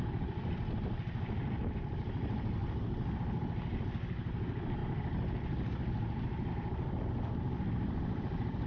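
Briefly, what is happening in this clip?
Small outrigger fishing boat's engine running steadily under way, with spray splashing and the hull slapping through choppy waves.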